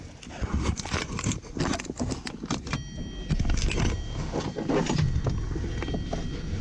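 Irregular clicks, rattles and rustles of fishing gear being handled close to the microphone, over a low wind rumble.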